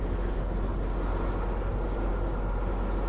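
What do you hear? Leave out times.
Semi truck cab at highway cruising speed: engine and road noise running steadily with a low hum.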